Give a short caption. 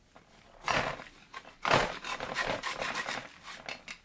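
Hard carbon soot from exhaust gas recirculation being scraped and chipped out of the ports of a Honda N22 2.2 diesel aluminium intake manifold with a screwdriver.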